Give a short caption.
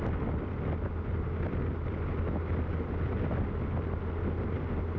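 Heavy wind buffeting on the microphone over the steady hum of a Honda CBF1000's inline-four engine at highway cruising speed.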